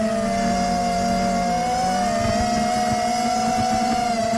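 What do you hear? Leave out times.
Two short high beeps.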